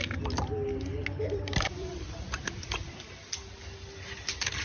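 Eggs being cracked into a bowl: a scatter of sharp clicks and taps of eggshell against the bowl's rim, the loudest a little under two seconds in.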